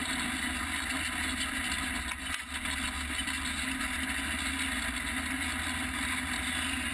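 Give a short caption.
Polaris RZR side-by-side's engine running steadily as it drives along, with wind and drivetrain noise, heard from on board.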